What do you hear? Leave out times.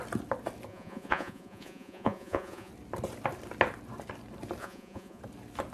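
A spoon stirring thick mashed potatoes in a stainless steel pot, knocking and clicking irregularly against the pot's side.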